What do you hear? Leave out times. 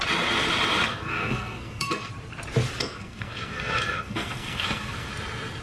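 Close-up eating sounds: noodles slurped and chewed, with chopsticks and a fork clinking and scraping against a metal pan.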